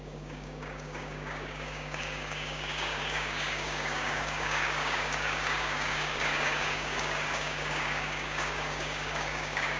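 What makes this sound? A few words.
applause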